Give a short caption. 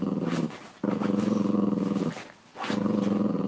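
Small dog growling over and over, about ten long growls, each lasting a breath with short gaps between.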